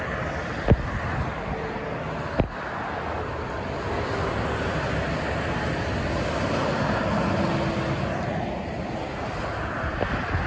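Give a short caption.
Steady expressway traffic noise from cars and heavy trucks passing below, swelling and easing as vehicles go by, with a few sharp clicks scattered through it.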